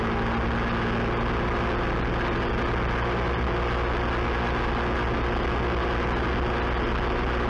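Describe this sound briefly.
A vehicle engine running steadily while driving, a low drone whose pitch drifts slowly up and down with speed.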